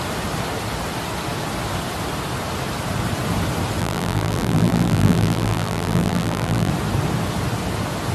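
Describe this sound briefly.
Heavy rain pouring steadily, an even hiss of many drops hitting a surface.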